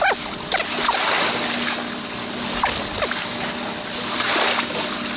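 Sea water washing over shore rocks, a steady rushing hiss, with three short rising chirps about a third of a second, three quarters of a second and three seconds in.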